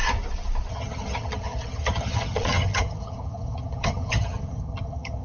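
Gloved hands handling wires and connectors at an air handler's fan relay control board: rustling with a series of sharp clicks and knocks, most of them in the second half, over a steady low rumble.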